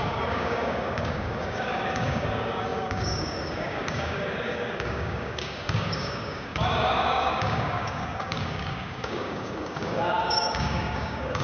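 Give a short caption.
A basketball being dribbled and bouncing on a wooden gym floor during play in a large sports hall, with voices heard over it.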